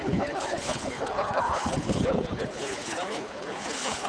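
Two-man crosscut saw rasping back and forth through a log, with voices calling out over it.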